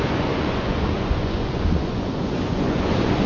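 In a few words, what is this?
ocean waves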